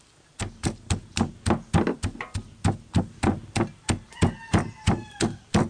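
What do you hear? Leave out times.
Stone pestle pounding sliced lemongrass in a granite mortar.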